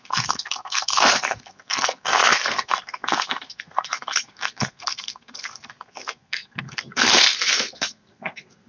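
Trading card pack wrapper crinkling and rustling in the hands as the pack is opened and the cards are handled, in uneven bursts with small clicks, the loudest rustle near the end before it tails off.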